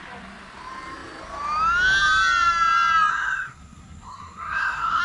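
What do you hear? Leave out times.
Domestic cat caterwauling, the drawn-out mating yowl of cats courting. There are two long, wavering yowls.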